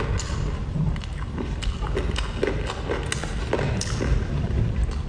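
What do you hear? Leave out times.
Close-up chewing and mouth sounds of someone eating rice and braised pork belly, with many short, sharp wet clicks and smacks.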